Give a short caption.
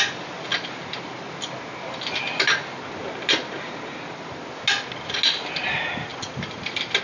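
Socket wrench clicking and metal clinking as the nuts holding a wheel spacer are run down onto the hub studs. The sharp clicks come singly and in short runs, with pauses between.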